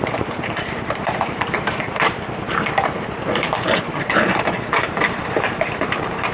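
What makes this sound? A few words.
plastic pot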